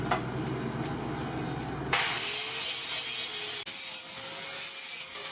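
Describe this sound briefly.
An angle grinder with a flap disc grinding the edge of a steel hoe blade cut from a disc plough: a steady grinding hiss over a thin whine.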